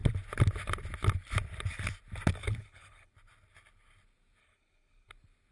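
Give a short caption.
Air rushing over a body-worn action camera's microphone during a rope-jump fall and swing: a steady hiss.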